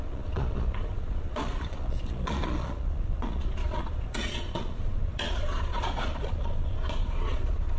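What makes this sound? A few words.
stirring spoon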